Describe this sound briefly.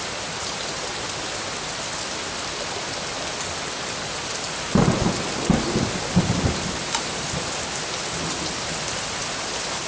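Heavy downpour of monsoon rain hissing steadily and splashing on leaves and wet pavement.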